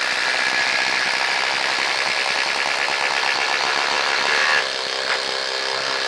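Two cordless impact drivers, a DeWalt DCF850 and a Bosch Freak GDX18V-1800, hammering together at full speed as they drive 3/8-inch by 5-inch lag screws into wood. About five seconds in the DeWalt finishes and stops, and the Bosch keeps hammering alone, a little quieter.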